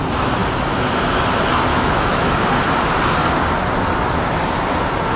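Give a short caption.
Steady rumbling hum of a Montreal Metro train standing at the platform with its doors open, heard in the echoing underground station.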